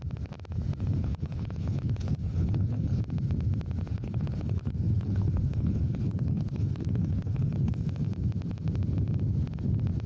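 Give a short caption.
Wind buffeting the microphone of a motorcycle under way, a loud gusty rumble that eases briefly a few times, with the bike's engine and the road noise beneath it.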